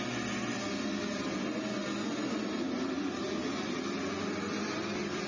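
A full field of motocross motorcycles revving hard and accelerating away from the start together, many engines at once, loud and steady.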